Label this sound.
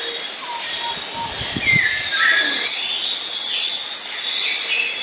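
insects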